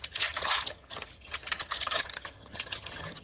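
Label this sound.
card pack wrapper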